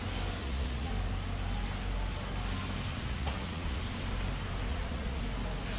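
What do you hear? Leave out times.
Steady rush of water from a hose onto a wet concrete floor, over a constant low hum.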